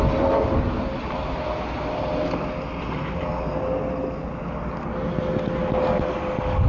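An engine running steadily, a low rumble with a constant hum over it, with a few light knocks near the end.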